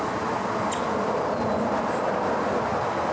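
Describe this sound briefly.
Steady outdoor background rushing noise.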